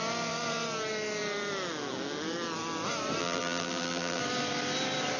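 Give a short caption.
Two-stroke gas string trimmer running as it cuts tall overgrown grass, its engine pitch rising and falling over and over with the throttle.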